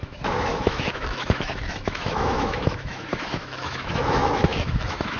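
A skier breathing hard from the exertion of climbing a steep slope: heavy breaths swelling about every two seconds, over a constant crunch and click of skis and poles in snow.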